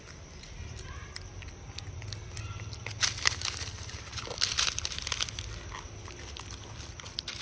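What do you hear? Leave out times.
Plastic snack wrapper crinkling and crackling in irregular spells as a macaque handles it and chews at it.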